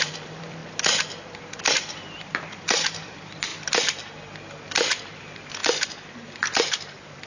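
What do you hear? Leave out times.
Gas airsoft pistol, an HFC C96 non-blowback replica dressed as a DL-44 blaster, firing single shots.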